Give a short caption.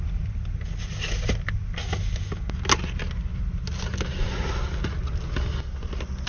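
Plastic wrap and a plastic bag crinkling as food is handled.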